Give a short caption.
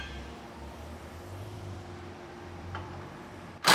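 Cordless Ryobi impact wrench with a 17 mm socket, run in short bursts to back out a bolt under the truck's front end.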